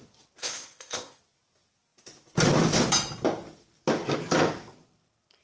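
Worn-out rubber shaft seal being pried out of a washing machine's aluminium base: a few light scrapes and clicks, then two loud, rough scraping bursts, each about a second long, as the seal works free.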